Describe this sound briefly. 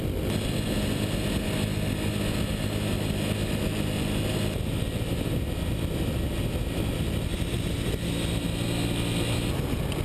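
Motorbike engine running at road speed under a dense low rumble of wind and road noise. The engine note shifts in pitch a few times as the speed changes.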